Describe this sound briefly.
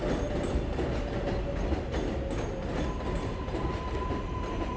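NYC Subway 7 train of R188 cars arriving at an elevated station.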